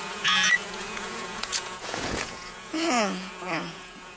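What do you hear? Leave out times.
A phone vibrating in two short buzzes.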